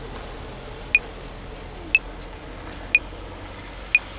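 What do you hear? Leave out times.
Metronome clicking at 60 beats a minute.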